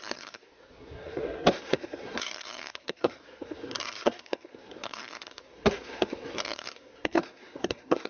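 Aerial fireworks going off: a string of sharp bangs and crackles at irregular intervals, the loudest about one and a half seconds in.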